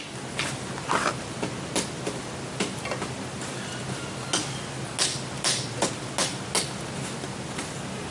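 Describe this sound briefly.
Dry twigs being snapped by hand and laid into a clay stove.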